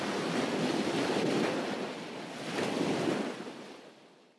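Sea water rushing and wind buffeting the microphone aboard a sailing catamaran under way, with two louder surges of water, fading out near the end.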